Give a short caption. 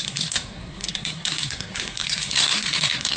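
Plastic wrapping crinkling and rustling in the hands as trading-card packs are unwrapped, over a steady low hum.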